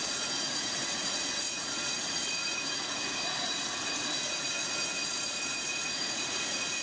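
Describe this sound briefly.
High-expansion foam generators running steadily at full discharge: a continuous rush of air with several steady high whining tones from the fans.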